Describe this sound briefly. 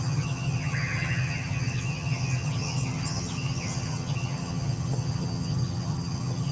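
Dense insect chorus: a steady, evenly pulsing high-pitched buzz, with a few faint short chirps over it and a low steady drone beneath.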